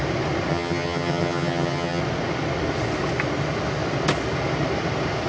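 Steady hum and rush of a 1997 Renault Twingo running with its heater blower on, heard inside the cabin, with one sharp click about four seconds in.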